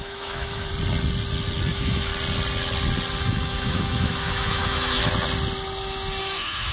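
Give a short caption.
500-size RC helicopter in flight.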